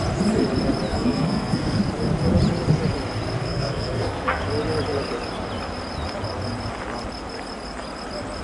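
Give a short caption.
A cricket-like insect chirring steadily in a high, rapid pulse throughout.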